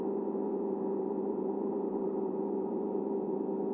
Bartlett, CA, USA - Owl Hooting Near Aeolian Harp
Metabolic Studio Sonic Division Archives:
Recording of a hooting owl inside abandoned factory next to a large silo turned into an Aeolian Harp. Background droning tones are the harp itself which is a series of metal strings running along side the outside of silo. Two microphones are placed near the owl nest and near the aeolian harp/silo
California, United States, 15 June, 02:00